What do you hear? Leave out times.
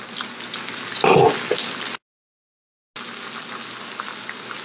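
Potato galettes sizzling faintly in an uncovered cast iron skillet, with small crackles.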